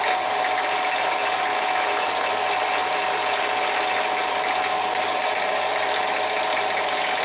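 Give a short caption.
Drill press spinning a small wooden plane knob with a steady motor hum.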